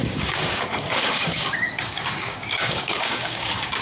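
Light rustling and scattered small clicks as a white USB Type-C cable is taken out of its packaging and uncoiled by hand.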